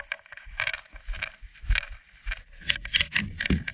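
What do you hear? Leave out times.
Stand-up paddleboard being paddled on a lake: the paddle splashes.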